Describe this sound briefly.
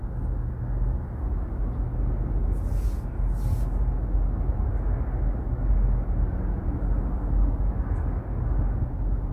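Steady low rumble inside a moving cable car cabin.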